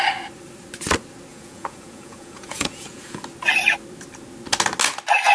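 Sharp hard-plastic clicks from a Dragvisor toy being handled, a few spaced a second or two apart and a louder cluster of snaps about four and a half seconds in, over a low hum.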